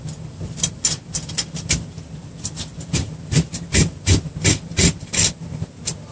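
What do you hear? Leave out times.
Small irregular clicks and ticks of steel hex nuts being turned by hand on the threaded rods of a RepRap Prusa Mendel printer frame as the frame is tightened.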